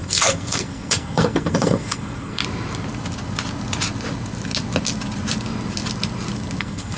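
Masking tape being pulled off its roll and torn, a quick run of crackles in the first two seconds, then faint scattered ticks as the tape is pressed down onto a foil-covered sculpture.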